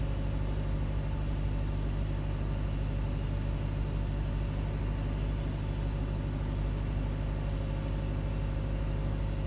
Deponie Großziethen - waste disposal site, power station
waste disposal site between Berlin Gropiusstadt and airport Schönefeld, near village Großziethen. This site was property of the GDR before 1989, but was used by the city of Berlin (West) based on contract.
Sound of a power generator (a guess).
(Sony PCM D50, DPA4060)